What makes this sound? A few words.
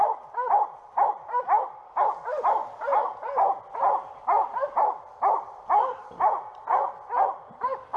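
dog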